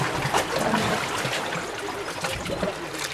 Sound effects > Human sounds and actions
MALLORCA BEACH 01
Recorded on a small beach on the south of the Island. Some waves and some sounds of the water hitting against rocks. People can be heard sometimes down the beach. Recorded with a Zoom H6 and compressed slightly
ambience, beach, foley